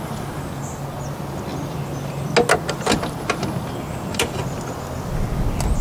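A few sharp, irregular metal clicks from a ratchet with an extension and 10 mm deep socket being fitted onto a mirror-mounting nut inside a truck door, over a low steady hum.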